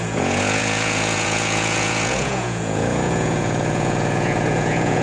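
Small two-stroke portable generator engine running: its speed dips and comes back up twice early on, then settles into steadier running.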